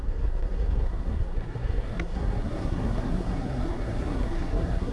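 Motorcycle in motion at road speed: steady rush of wind on the microphone over engine and road noise, with one brief sharp click about one and a half seconds in.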